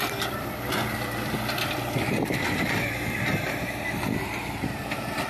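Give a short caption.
Diesel engines of a Sonalika DI-745 III tractor and a hydraulic excavator running steadily, with scattered knocks and clanks.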